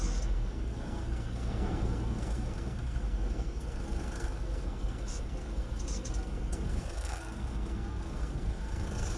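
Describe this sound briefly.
Slow, heavy road traffic of container trucks and cars heard from inside a car: a steady low rumble of engines and tyres.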